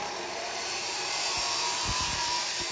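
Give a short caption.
Abrasive cut-off (chop) saw cutting notches into square steel tube.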